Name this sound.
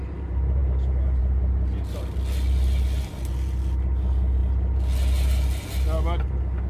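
boat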